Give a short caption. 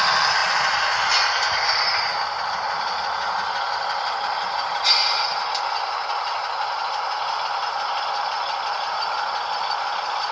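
A sound-fitted OO-gauge Class 156 model running on the layout: its DCC decoder plays a steady diesel-unit engine sound through the model's speaker, mixed with the rattle of its wheels and running gear on the track.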